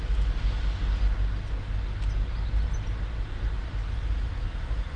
all the mornings of the ... - may 30 2013 thu